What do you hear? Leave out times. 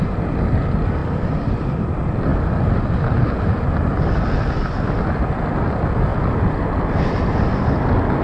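Boeing 737-800's CFM56-7B jet engines during a go-around on a missed approach, heard as a steady, even rumble as the jet moves away, with wind on the microphone.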